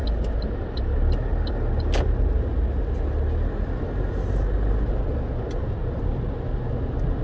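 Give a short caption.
Car driving on rain-soaked streets, heard from inside the cabin: a steady low rumble of engine and tyres on the wet road. Scattered sharp ticks of raindrops hit the body and windscreen.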